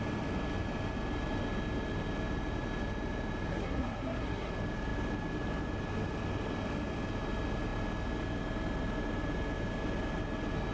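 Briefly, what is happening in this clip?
Helicopter in cruising flight, heard from inside the cabin: a steady drone of engine and rotor, with a constant high whine over a low, evenly pulsing rotor beat.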